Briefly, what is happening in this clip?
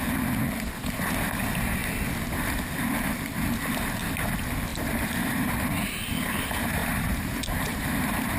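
Sea kayak paddling.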